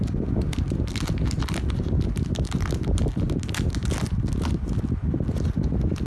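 Foil trading-card booster-pack wrapper crinkling and tearing open in many short crackles, over a steady low rumble.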